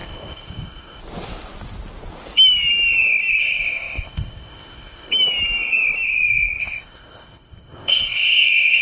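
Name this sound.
whistle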